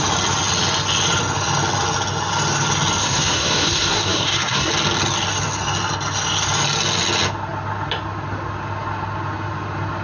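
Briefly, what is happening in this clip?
A wood lathe runs with a steady hum while a flat scraper cuts into a spinning block of palm wood, making a continuous harsh scraping.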